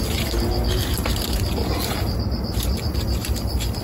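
Crickets chirping steadily in a quiet night background, with a few faint scattered ticks.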